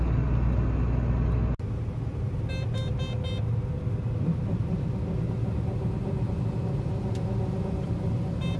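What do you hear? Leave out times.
Combine harvester and tractor running side by side in a soybean field while the combine unloads into a grain cart.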